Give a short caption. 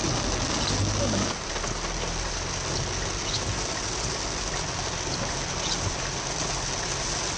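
Heavy rain pelting a car's roof and windshield, heard from inside the car.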